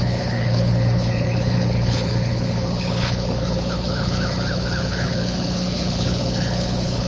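A steady, low motor drone that holds one pitch throughout.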